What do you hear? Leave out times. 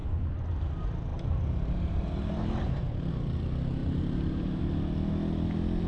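Wind and road rumble on a GoPro's microphone as a mountain bike rolls along asphalt, with a motorcycle engine running close ahead.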